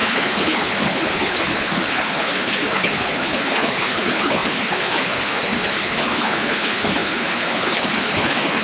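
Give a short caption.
Heavy rain falling steadily: an even, unbroken hiss with no thunder and no single sounds standing out.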